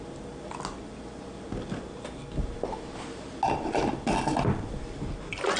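Grey plastic storage lids being set on and screwed onto glass mason jars of iced tea, with lemon handled over the jars: a few light clicks and taps, then sharper knocks of plastic on glass about three and a half seconds in, and a quick run of clicking near the end.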